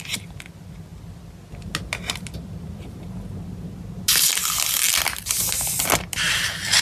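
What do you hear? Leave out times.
Thin plastic card packaging crinkling and tearing as a sealed trading-card pack is pulled from its cellophane sleeve and peeled open by hand. The rustling comes in bursts.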